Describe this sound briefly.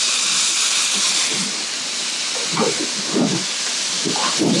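Cubed tofu frying in hot oil in a wok, sizzling steadily; the sizzle swells as fresh lime juice is squeezed into the pan.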